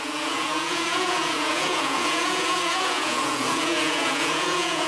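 A small DIY mini quadcopter's four brushless motors and propellers buzzing as it hovers and manoeuvres. The whine wavers up and down in pitch as the throttle is corrected.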